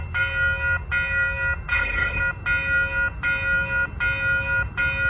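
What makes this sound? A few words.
crossing bell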